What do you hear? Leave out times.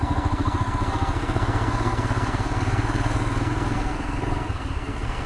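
Royal Enfield Himalayan's single-cylinder engine running steadily under way, with a fast, even pulse, heard from the rider's seat.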